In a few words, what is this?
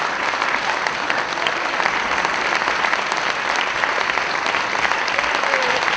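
audience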